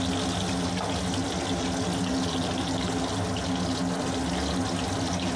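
Chicken pakora pieces deep-frying in hot oil: a steady sizzle with scattered faint crackles. A steady low hum sits underneath.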